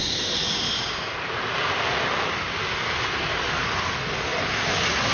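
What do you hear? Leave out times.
F-15 jet engines (Pratt & Whitney F100 afterburning turbofans) running as steady jet noise with a high whine.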